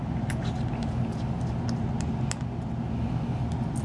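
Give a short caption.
Scattered light clicks and taps as tiny metallic hot-fix stones and their small clear plastic jar are handled.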